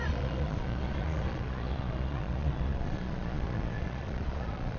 Soundscapes > Urban
Quiapo, Manila Philippines
The Old Downtown of Manila known for the Black Nazarene where devotion and chaos coexist, chants rise over traffic and vendors calling out their wares. It’s faith in motion. Specific sounds you can hear: church masses, vehicle sounds, bargaining voices, people chatter transitioning to a quieter side.
People, Market, Manila, Quiapo, Street, Jeepneys, Vehicles, Urban, Field-Recording, Church